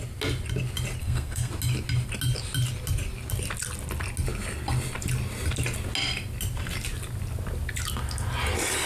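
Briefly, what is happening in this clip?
Metal fork clinking and scraping on a ceramic plate while spaghetti in tomato sauce is twirled and lifted, with small wet sounds of the sauced noodles.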